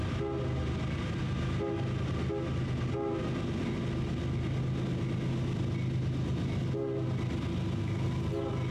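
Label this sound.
train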